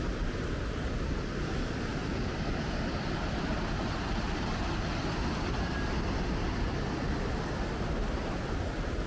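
Steady outdoor city street ambience: an even, low rumble of traffic with wind on the microphone, and no distinct events.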